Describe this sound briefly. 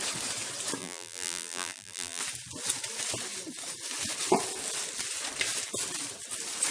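Plastic bubble wrap crinkling and rustling as it is handled.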